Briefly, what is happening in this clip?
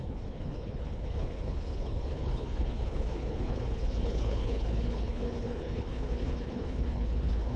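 City street traffic.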